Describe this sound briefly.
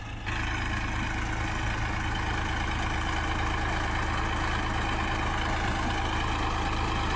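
Massey Ferguson 241 DI tractor's three-cylinder diesel engine running.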